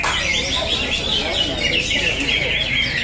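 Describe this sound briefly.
Many caged greater green leafbirds (cucak hijau) singing at once, a dense, unbroken stream of rapid high chirps and trills, with a faint murmur of voices underneath.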